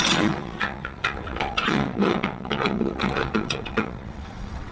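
Fuel pump nozzle and hose being handled and hung back on a marina fuel pump: a run of irregular metal and plastic clicks and knocks that stops about four seconds in.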